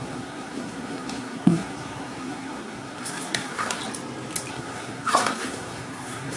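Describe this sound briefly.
Bath water splashing and dripping in short, scattered bursts as a baby paddles a foam letter through the tub, with a few sharper splashes, over a steady low hum.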